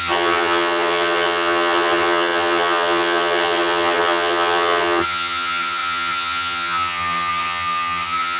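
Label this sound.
angle grinder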